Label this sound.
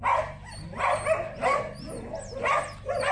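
dog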